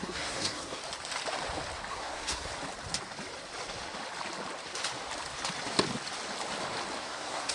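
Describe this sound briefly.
Water sloshing and splashing as young elephants roll and wrestle in a muddy waterhole.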